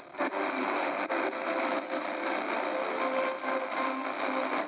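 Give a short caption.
Static and hiss from the speaker of a Souness SNI-F100 portable DSP radio as its tuning knob is turned across the shortwave band between weak stations.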